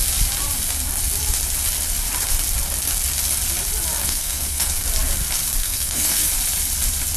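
Eggplant slices and sausages sizzling on a tabletop hot plate: a steady high hiss with faint scattered crackles.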